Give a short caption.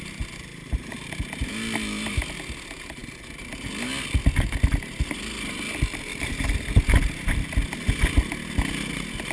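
Two-stroke enduro dirt bike, a KTM 200 XC, riding a rough rocky trail, the engine revving up and down with the throttle.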